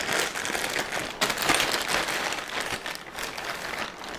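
Clear plastic bag crinkling and rustling as it is pulled off a folded metal tripod, with scattered sharp crackles, quieter near the end.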